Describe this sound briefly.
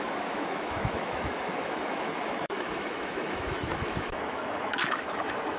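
Steady rush of a flowing river or stream, with a few faint knocks.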